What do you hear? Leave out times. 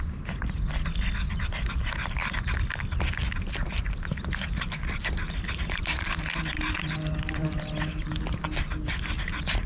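Domestic cat licking and chewing a treat stick held in a hand: faint, rapid, irregular wet clicks and smacks.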